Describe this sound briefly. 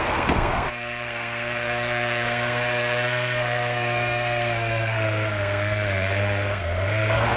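Chainsaw engine running steadily.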